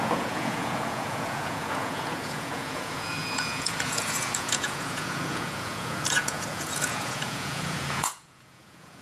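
Caulking gun pressing silicone from a cartridge, with a few small clicks of the trigger. Near the end comes one sharp click as the gun is decompressed so the silicone stops flowing.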